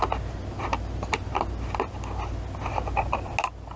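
Plastic screw cap of a plastic vegetable-oil bottle being twisted open: a run of irregular sharp clicks as the tamper-evident seal ring breaks, the loudest near the end as the cap comes free.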